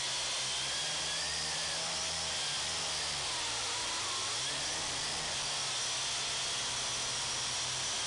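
A drone's motors and propellers whining loudly, their pitch wavering up and down, under heavy wind noise on the microphone.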